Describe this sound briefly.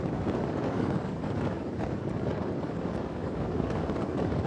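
Wind buffeting the microphone on a moving motorcycle, with the steady noise of the bike running along the road underneath.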